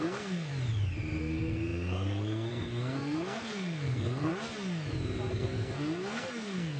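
Triumph Daytona 675R's three-cylinder engine through its stock exhaust, revved in four quick throttle blips and one longer, slowly climbing rev, falling back to idle between them.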